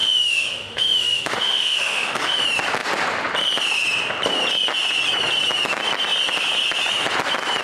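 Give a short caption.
A 60-gram ground fountain firework with titanium, spraying with a loud rushing hiss.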